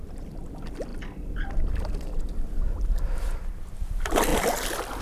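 Low wind noise on the microphone over lapping water around a wader. About four and a half seconds in, a short splash as a landing net is dipped into the water toward a hooked carp.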